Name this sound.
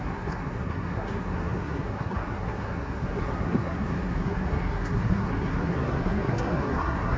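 ambience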